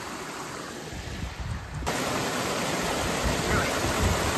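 Rushing creek water cascading over rocks in a steady rush that becomes louder and fuller about two seconds in, with low rumbles of wind on the microphone.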